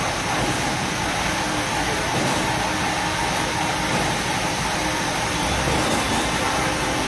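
Steady, loud rushing noise of fire-hose water spray over a low rumble.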